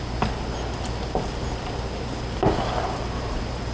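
A hand stirring and squeezing wet, sticky bread dough in a plastic bowl, with a few soft separate knocks and squelches; the loudest comes about two and a half seconds in.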